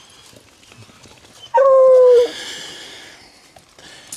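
A hunting hound gives one loud, drawn-out bawl, slightly falling and lasting under a second, about two seconds in. It is baying at game it has run into a hole among the rocks.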